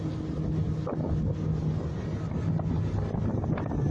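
Honda 80 hp four-stroke outboard motor running at speed, a steady engine drone that grows a little louder near the end, with wind buffeting the microphone.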